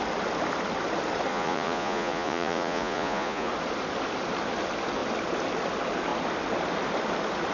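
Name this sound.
creek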